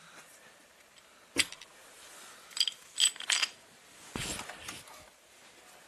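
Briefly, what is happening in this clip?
Metal clicks and clinks of an engine main bearing cap being lifted off the crankshaft and handled against the block.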